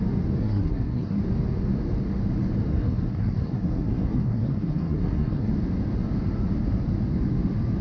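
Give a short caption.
Steady jet airliner cabin noise heard from a window seat over the wing: an even, low rumble of engines and airflow during the descent.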